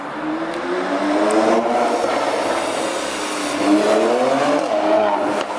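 Renntech-tuned 2018 Mercedes-AMG C43's twin-turbo V6 accelerating past through its exhaust. The engine note climbs in pitch, then climbs again about three seconds in.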